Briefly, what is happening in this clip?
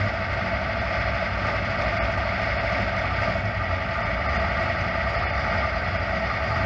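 Dirt-track stock car's engine running steadily at low speed, heard from inside the cockpit.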